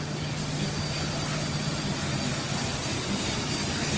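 Steady background noise of a large workshop: a constant low hum under an even hiss, with no sudden sounds.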